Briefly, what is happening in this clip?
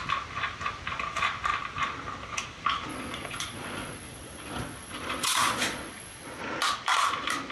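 Screwdriver and plastic airsoft gearbox parts being handled while pistol grip screws are driven in.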